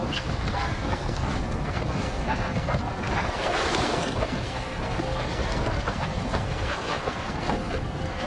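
Water rushing and splashing along the hull of a moving Hobie Mirage Lynx kayak, with wind buffeting the microphone in a steady low rumble.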